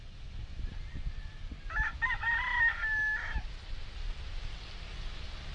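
A rooster crows once, about two seconds in: a pitched call of about a second and a half that ends on a held note.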